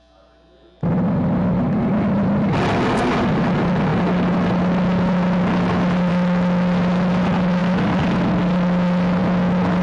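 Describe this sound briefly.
Harsh noise performed live on a floor of effects pedals.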